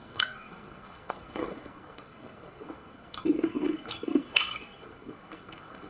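Eating by hand: fingers scooping food from a plastic bowl and mouth smacks while chewing, as a few scattered clicks and then a denser run of smacks about three and a half to four and a half seconds in.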